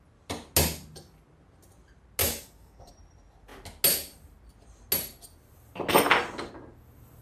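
A screwdriver clacking sharply against the metal hub and spokes of an 1884 Singer sewing machine's handwheel as the seized mechanism is worked on. About six separate metallic knocks come roughly a second apart, ending in a short rattle about five and a half seconds in.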